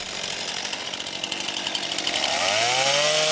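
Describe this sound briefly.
Two-stroke Stihl chainsaws revving and cutting through mesquite brush. The engine pitch climbs to full revs, sags as the chain bites into the wood, and rises again.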